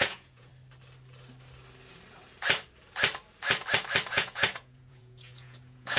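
M4-style airsoft rifle firing in quick strings of sharp shots: about four right at the start, two single shots about two and a half seconds in, a string of about seven a second later, and two more near the end.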